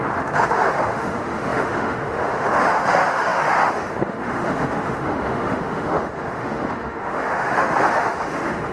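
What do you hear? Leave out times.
Wind rushing over a helmet-mounted camera's microphone during a fast ski run, mixed with the scraping hiss of Head Kore 99 skis on hard-packed snow.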